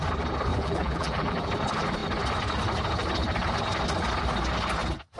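Ball mill running as it grinds aluminium foil into powder: the jar turning on its rollers, the grinding media tumbling inside in a dense, steady clatter over a low motor hum. It stops abruptly about five seconds in, and a couple of short knocks follow.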